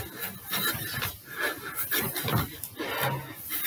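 Footsteps climbing an indoor staircase, about two steps a second.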